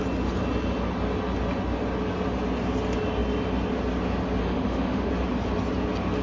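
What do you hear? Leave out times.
Steady mechanical hum and air rush of a running fan, with a few faint light clicks from the clear plastic mouse restrainer being handled.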